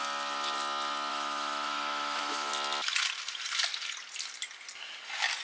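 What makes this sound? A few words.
water dispenser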